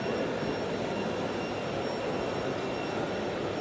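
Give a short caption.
Steady background din of a model show hall, with a few faint, steady high whines over it and no single sound standing out.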